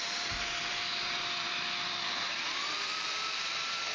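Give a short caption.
Festool Domino XL joiner cutting mortises with a shop vac running on it for dust extraction: a steady motor whine over a rush of air. The whine's pitch steps up and down several times as the cutter plunges and takes load.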